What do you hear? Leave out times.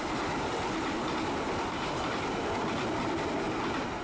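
CC 206 diesel-electric locomotive and its string of passenger coaches passing close by, a loud steady rumble of engine and wheels on the rails.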